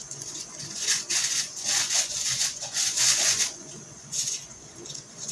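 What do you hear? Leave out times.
Hands gutting a salted herring on a plastic bag: irregular bursts of crinkling plastic and wet tearing as the innards are pulled out.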